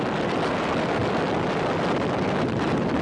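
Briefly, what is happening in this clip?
Wind buffeting the microphone on the open deck of a ship underway: a steady rush.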